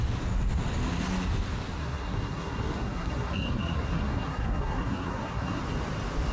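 A car driving at town speed, heard from inside the cabin: a steady low engine and road rumble.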